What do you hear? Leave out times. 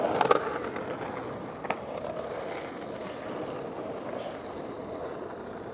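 City street traffic with passersby talking.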